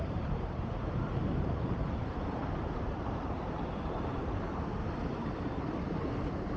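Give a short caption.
Steady low rumble and noise of a sightseeing boat under way.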